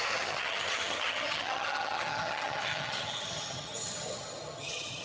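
Basketball game sounds in a large echoing gym: a basketball bouncing on the hardwood court, with short pitched cries from players or shoe squeaks.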